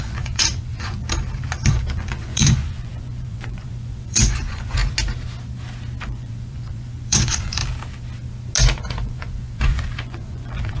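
Casino chips clicking and clacking as they are picked up, stacked and counted by hand. A few sharp clacks come every second or two, with lighter ticks between.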